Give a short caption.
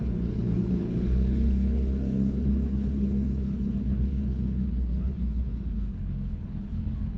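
City street traffic: a steady low rumble of car engines and tyres.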